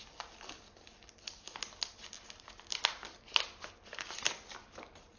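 Plastic bag crinkling and crackling as it is cut open with scissors: a run of small sharp crackles and snips that thins out near the end, with a few low bumps there.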